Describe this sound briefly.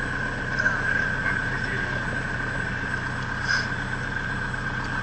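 Socata Rallye MS.892A Commodore 150's four-cylinder Lycoming engine running steadily at low power, heard inside the closed cockpit.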